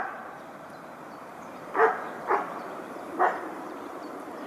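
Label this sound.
dog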